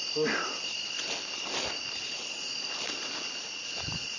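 Steady chorus of night insects, crickets among them, holding two high steady tones, with footsteps rustling through brush and a couple of sharp clicks.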